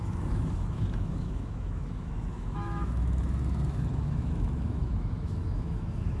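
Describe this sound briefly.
Road noise inside a moving car: a steady low rumble of engine and tyres.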